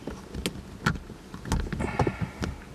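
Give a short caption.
Handling noise from a camera and its mount: scattered clicks and knocks.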